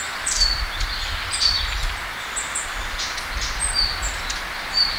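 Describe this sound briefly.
Small birds calling.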